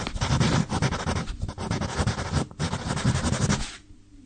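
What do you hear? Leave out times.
Wooden graphite pencil writing cursive on lined notepaper.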